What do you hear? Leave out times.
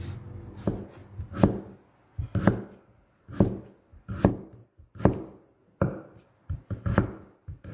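Kitchen knife slicing young mango into thin strips on a wooden cutting board.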